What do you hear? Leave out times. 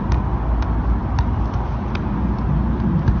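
A football being juggled and kicked.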